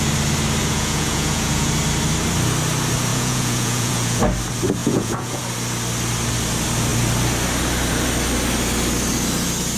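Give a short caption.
Wood-Mizer LT35HD portable band sawmill running steadily under load, its band blade cutting through white pine boards.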